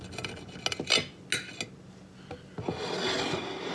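A table knife clinking against a plate a few times, with two sharp clinks about a second in, then a steady scraping rasp near the end as the blade saws through a cheese-filled tortilla.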